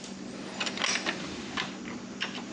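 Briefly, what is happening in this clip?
Irregular clicks and taps of hand tools and metal bolts against a motorcycle's frame as parts are fitted back together and snugged up, over a steady low hum.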